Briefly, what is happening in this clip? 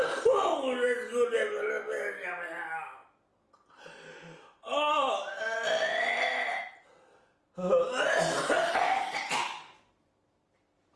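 A man's loud wordless vocal noises in several bursts.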